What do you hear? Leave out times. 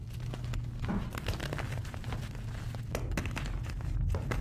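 Blocks of gym chalk overloaded with cornstarch being crumbled and crushed by hand: a dense, irregular run of crunches and crackles, with a steady low hum underneath.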